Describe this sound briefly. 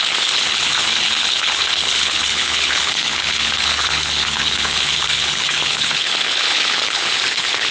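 Lamb rib chops, potatoes, mushrooms and peppers sizzling as they fry on a steel saj pan.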